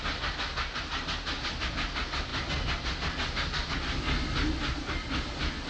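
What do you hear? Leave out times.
Southern Railway No. 4501, a 2-8-0 steam locomotive, working along the line with rapid, steady exhaust beats heard close up from the cab side.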